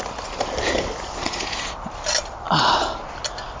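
A man's short voiced sigh about three seconds in, over faint rustling with a few small clicks.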